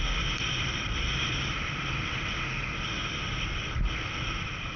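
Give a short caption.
Moped running steadily with wind buffeting the microphone and a low rumble from the rough dirt road. Sharp thumps as the bike jolts over bumps.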